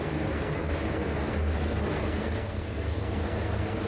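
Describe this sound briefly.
Paint booth ventilation fans running: a steady loud rush of air with a constant low hum underneath.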